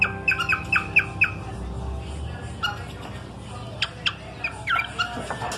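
Cockatiel giving a quick run of short, sharp chirps, about four a second, for the first second and a half, then a scattering of quieter chirps and a few sliding whistled notes.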